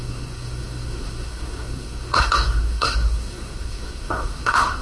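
A few sharp clicks and light taps: paintbrushes and small paint bottles handled on a plastic palette tray. Three clicks come in quick succession a little past two seconds in, and a louder one near the end.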